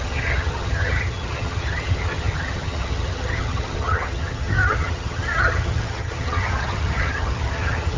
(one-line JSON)
{"title": "Richard Jungweg, Rotsterhaule, Nederland - geese and frogs in Easterskar", "date": "2019-08-20 20:10:00", "description": "Easterskar is a protected nature area goverened by it Fryske Gea", "latitude": "52.91", "longitude": "5.88", "altitude": "1", "timezone": "Europe/Amsterdam"}